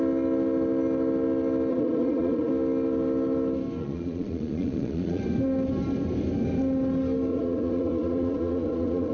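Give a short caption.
Diesel locomotives of a freight train rumble past.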